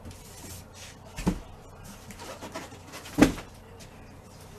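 Two dull knocks in a small quiet room, the first about one and a half seconds in and the second, louder one about three and a half seconds in.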